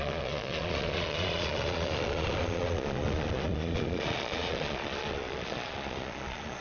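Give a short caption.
Japan Airlines Boeing 777 passing low on final approach: jet engine noise building.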